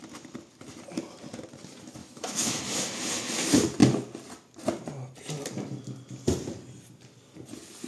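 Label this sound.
cardboard box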